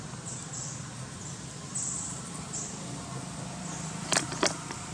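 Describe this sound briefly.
Steady low engine hum, like a motor vehicle running nearby.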